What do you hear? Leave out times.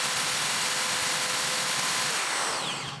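Electric drill boring through a plastic switch base into a steel bracket, in two runs.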